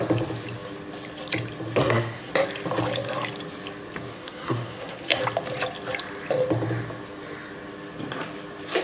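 Wooden spoon stirring thin coconut milk in a clay pot: the liquid sloshes and splashes, with irregular knocks of the spoon against the pot.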